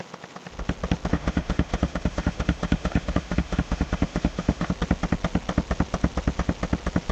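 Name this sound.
computer mouse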